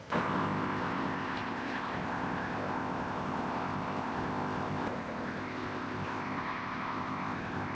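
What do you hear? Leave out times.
City street traffic noise, a steady rush of passing vehicles, chopped by hard edits.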